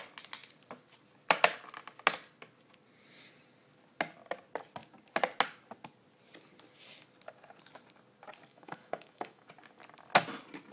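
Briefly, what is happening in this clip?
Hands handling the plastic case of a ZOTAC ZBOX mini PC on a desk.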